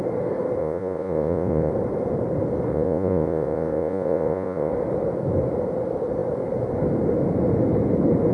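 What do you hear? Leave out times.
Wind buffeting the nest webcam's microphone as a steady low rumble over a constant hum.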